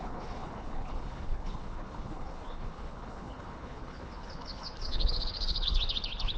redstart at the entrance to the park